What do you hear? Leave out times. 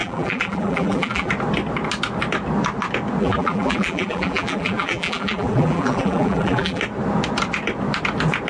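Typing on a Royal Kludge RK71 mechanical keyboard fitted with milky green linear switches.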